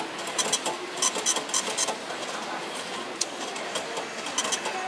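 Postage label vending machine making a sharp clack, then several short runs of rapid clicking and rattling.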